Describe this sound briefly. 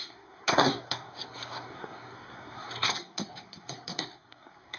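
Rapid, irregular clicking and scratching of small pet claws on hard plastic and wood.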